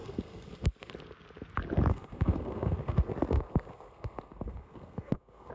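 Water splashing and sloshing around a phone held under the water's surface, with irregular knocks and clicks, busiest about one and a half to three and a half seconds in.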